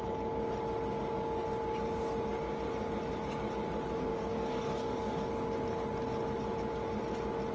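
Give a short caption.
DQ class diesel locomotive hauling a loaded ore train.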